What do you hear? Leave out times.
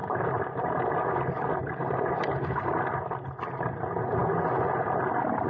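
Water sloshing and rushing against a stand-up paddleboard as it is paddled along, with paddle strokes in the water and wind on the microphone.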